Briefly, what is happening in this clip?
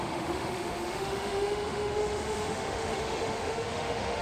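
Osaka Metro 21 series subway train running along an underground platform: a steady rumble of wheels on rail with a traction-motor whine whose tones slowly shift in pitch.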